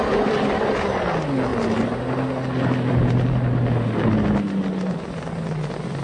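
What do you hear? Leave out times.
Sea-Doo personal watercraft's engine running at speed with wind and water rushing.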